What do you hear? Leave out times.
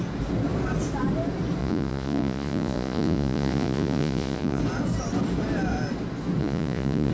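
Steady rumble and rattle of a passenger train running at speed, heard from inside a 1982 Comet IIM coach: steel wheels rolling on the rails, unbroken throughout.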